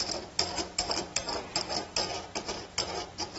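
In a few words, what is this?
screw clamp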